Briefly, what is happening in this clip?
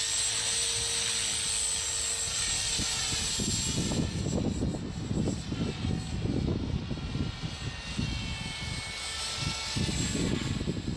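CopterX 450 electric RC helicopter's motor and rotors whining steadily, a high whine over a lower hum, as it lifts off.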